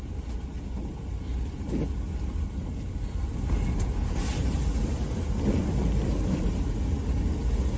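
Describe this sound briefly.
Road and engine noise heard from inside a moving vehicle's cabin on a wet dirt road.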